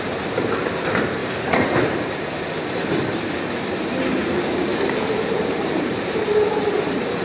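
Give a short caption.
Roach Gator Singulator roller conveyor running, its steel rollers turning as cardboard boxes ride over them and are separated into single file: a steady rolling noise with a few knocks as boxes bump along.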